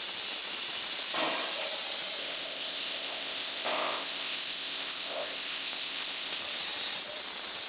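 Steam hissing steadily from a standing 3-foot narrow-gauge steam locomotive, swelling briefly twice, about one and three and a half seconds in.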